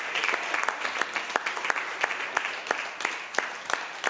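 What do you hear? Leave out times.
An audience of young children applauding.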